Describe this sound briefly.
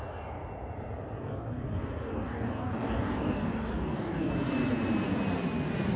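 Boeing 737 airliner's twin jet engines at takeoff climb power as it climbs out and passes overhead: a deep roar that grows steadily louder, with a faint high whine slowly falling in pitch above it.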